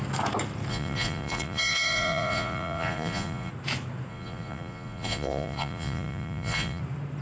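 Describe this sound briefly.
Shovels scraping and knocking as river sand is dug and thrown into a steel pickup truck bed.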